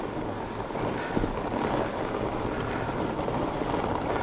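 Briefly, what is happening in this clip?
Riding noise from a fat bike on a trail: a steady rush of tyre noise and wind on the microphone.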